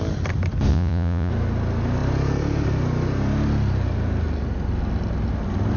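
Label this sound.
ATV engine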